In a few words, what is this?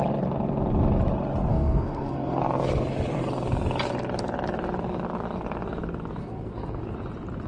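engine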